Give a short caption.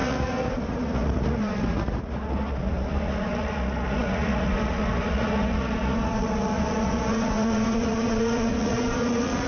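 Dirt late model race car's V8 engine running hard at high revs, heard from inside the car.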